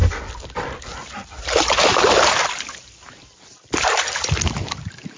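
Lurcher in a shallow stream, water sloshing and splashing around it. The loudest bout comes about two seconds in and a second, weaker one about four seconds in.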